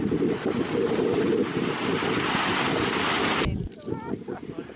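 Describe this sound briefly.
Sea waves breaking and washing up over a shingle beach, with wind buffeting the microphone.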